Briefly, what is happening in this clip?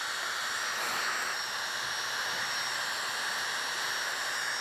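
Electric heat gun running steadily: a rushing blast of hot air with a faint high whine, heating vinyl chrome-delete film so that it softens and molds to the grille's curves.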